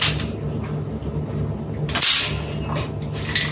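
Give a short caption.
Wooden slingshot toy gun being worked and fired: a string of sharp clacks and snaps.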